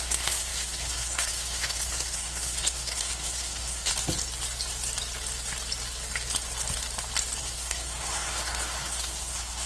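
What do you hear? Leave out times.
Bean sprout and shrimp omelette sizzling steadily as it fries in a nonstick skillet, with scattered light clicks of spatulas against the pan.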